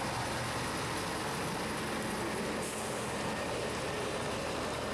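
Scania Streamline truck's diesel engine running at low speed as the articulated lorry and trailer pull slowly past, a low steady engine drone under an even rushing noise.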